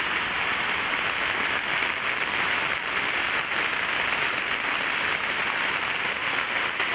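Brown floodwater rushing and churning over a concrete drain edge in heavy rain, a steady dense hiss with no let-up. The drain is overflowing, no longer able to hold the runoff.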